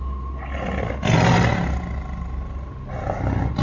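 Big cat roaring twice: a long, rough roar about a second in that trails away, and a shorter one near the end.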